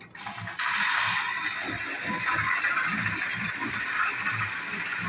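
Two battery-powered toy trains, Thomas TrackMaster and Tomy/Plarail type, running on plastic track: a steady gear whir with a run of small clicks, starting abruptly about a second in.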